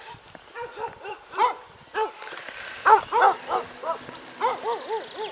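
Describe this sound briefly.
A dog barking repeatedly in quick runs of short, high yaps, with pauses between the runs.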